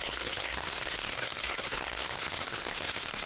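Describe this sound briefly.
Large Diamond fountain tube (50 g firework fountain) burning with a loud, continuous hissing rush of sparks and a low rumble.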